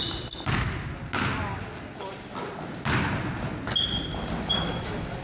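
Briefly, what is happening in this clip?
Basketball game sounds echoing in a gymnasium: a ball bouncing on the hardwood floor, sneakers squeaking, and voices of players and spectators.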